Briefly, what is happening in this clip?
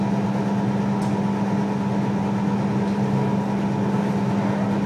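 Steady machine hum with a fan-like hiss, holding two constant tones, one low and one higher. A few faint clicks come through.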